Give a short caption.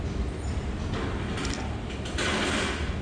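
Train on the move.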